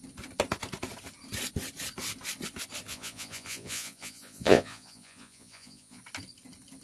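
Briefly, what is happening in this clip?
Flour being sifted through a plastic mesh sieve that is shaken and tapped over a bowl.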